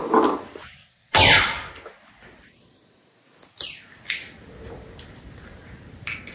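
An egg rapped once, sharply, on the rim of a glass bowl about a second in, with a brief ring after it. A few seconds later come a couple of faint clicks of eggshell as the halves are pulled apart over the bowl.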